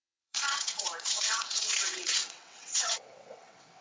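A plastic straw wrapper on a small drink carton being torn open and crinkled, with quick crackles and clicks, starting about half a second in and stopping a little after three seconds, then the straw pushed into the carton. A quiet voice is mixed in.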